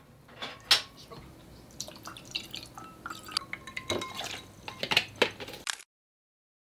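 Clinks of dishes and glassware, the sharpest about half a second in, then juice poured from a plastic bottle into glasses over ice, with many small clinks of ice against glass. The sound cuts off about a second before the end.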